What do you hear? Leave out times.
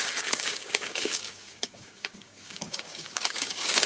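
Newspaper pages rustling and crinkling as a tabloid is handled, unfolded and opened out, with sharp crackles of paper in two louder stretches.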